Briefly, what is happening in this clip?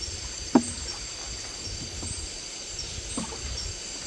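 Light knocks and handling on a wooden boat's planks while a caught fish is strung on a line.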